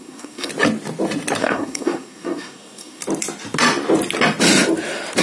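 Hands working at a ceiling fan's stator, picking and tugging at the burnt connection wires among its copper coils: scattered rubbing scrapes and clicks that grow louder and more frequent about halfway through, with a few sharper knocks near the end.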